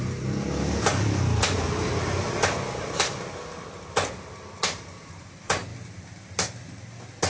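Blacksmith's hammer striking hot iron on the anvil at a steady pace, about ten sharp strikes roughly 0.7 seconds apart. A low rumble underneath fades away over the first half.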